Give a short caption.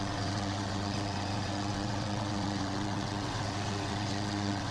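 Troy-Bilt TB230 21-inch mower's Briggs & Stratton engine running steadily while cutting grass.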